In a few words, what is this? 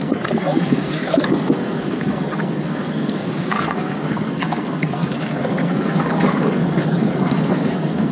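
water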